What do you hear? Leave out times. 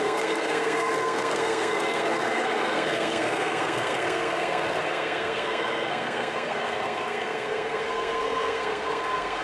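Lionel O-gauge Union Pacific DD35A model diesel locomotives running as a pair on three-rail track: a steady running din of motors, gearing and wheels on the rails.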